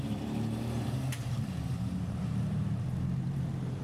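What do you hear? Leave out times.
Car engine running at steady low revs.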